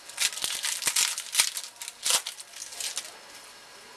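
Crackly crinkling and tearing of a trading-card pack wrapper being opened by hand, a run of rustles from about half a second in to about three seconds in, with two sharper tears near the middle.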